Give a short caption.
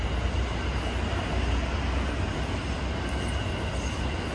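An electric passenger train running past on the line.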